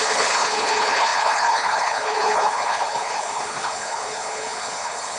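Router with a guide collar and a half-inch bit running and cutting hinge mortises, the collar following the notch of a template jig: a steady, high whine of the motor and bit in the wood.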